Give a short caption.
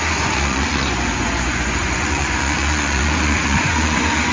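Two diesel farm tractors, a Massey Ferguson 385 and a Russian-built tractor, running hard under full load as they pull against each other in a tug-of-war. It is a steady, heavy engine drone that wavers as the rear tyres dig in and spin.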